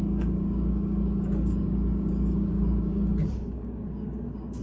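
Steady machine hum in a low, even tone that drops away about three and a half seconds in.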